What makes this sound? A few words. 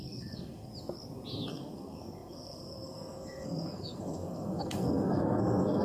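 thunder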